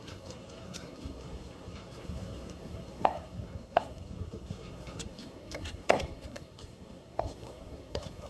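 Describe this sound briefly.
Wooden pestle pounding a paste in a mortar.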